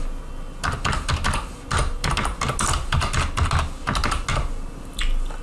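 Typing on a computer keyboard: a run of quick, uneven keystrokes as a short name is typed into a text field.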